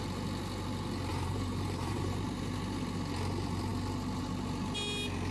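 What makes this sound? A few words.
backhoe engine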